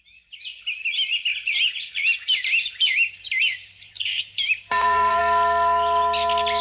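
Birds chirping in quick repeated calls. About four and a half seconds in, a bell tolls with a sudden loud strike and rings on, and it is struck again about two seconds later while the birds keep chirping.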